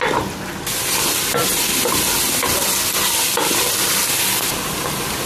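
Finely chopped onions sizzling in hot oil on high heat as they are browned, with a wooden spoon repeatedly scraping and knocking against the bottom of a coated pan as they are stirred. The sizzle grows louder about a second in and eases near the end.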